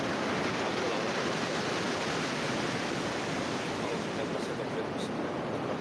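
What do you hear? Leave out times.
Steady rush of ocean surf and wind, with wind on the microphone.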